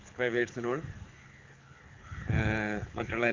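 A man talking in short phrases with pauses between them, and one longer, steadier call about two seconds in.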